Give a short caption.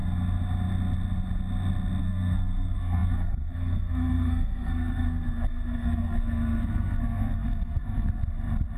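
BMW K75 motorcycle's three-cylinder engine running under way, a steady low rumble mixed with rushing ride noise.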